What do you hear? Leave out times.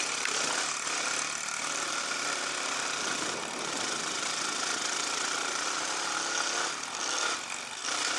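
Dirt bike engines running along a trail, the revs rising and falling.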